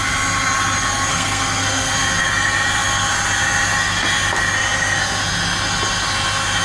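YSL Rouge Sur Mesure custom lip colour machine whirring steadily as its small motors run a cartridge calibration, pushing lipstick up through the dispenser at the top. A couple of faint clicks come about four and a half seconds in.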